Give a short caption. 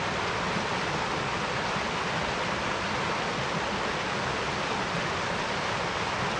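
Small creek cascading down a rocky channel: a steady rush of tumbling water.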